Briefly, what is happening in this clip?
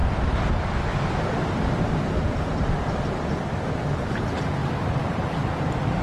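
Wind buffeting the microphone over a steady rush of flowing river water.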